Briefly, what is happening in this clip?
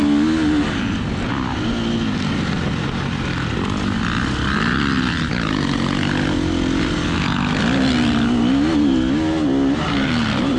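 KTM 350 SX-F four-stroke single-cylinder motocross engine revving up and down repeatedly as the rider throttles on and off around the track, with wind rush on the on-board microphone.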